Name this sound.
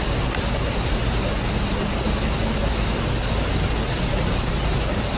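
cricket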